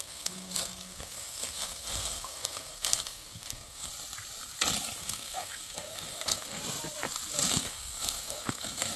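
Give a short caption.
Dry, ripe wheat stalks rustling and crackling as they are cut and gathered by hand in continual quick handfuls.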